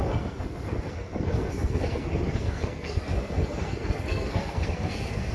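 Double-stack intermodal freight train's container well cars rolling past: a continuous low rumble of steel wheels on rail, with irregular clacks over the rail joints.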